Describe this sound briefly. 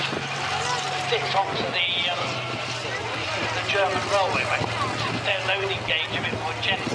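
Tiger I tank (Tiger 131) driving past, its Maybach V12 petrol engine running as a steady low hum under a continuous irregular clatter and squeak of the steel tracks and running gear.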